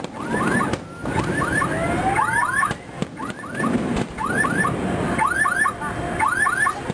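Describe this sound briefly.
Aerial fireworks shells bursting overhead in a rapid series of bangs with rumble. Over them a high chirping sound repeats in quick clusters of short sweeps.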